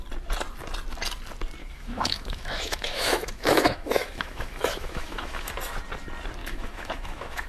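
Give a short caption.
Close-miked eating of chicken: biting, crunching and chewing, with many short clicks and smacks.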